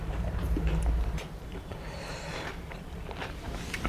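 Crisp pani puri being bitten and eaten, with short crunches and wet slurping, over a steady low hum that is loudest in the first second or so.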